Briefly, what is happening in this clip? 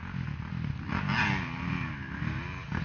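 Enduro dirt bike engines revving and easing off as the bikes ride away through the mud, with a few short knocks.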